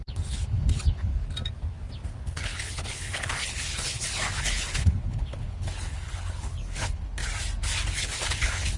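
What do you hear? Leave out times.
A series of rough scraping strokes of varying length.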